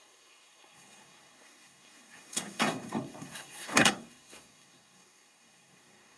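A brief clatter of metal knocks and clanks, beginning about two and a half seconds in and lasting about a second and a half, with two loudest strikes, then a couple of light ticks.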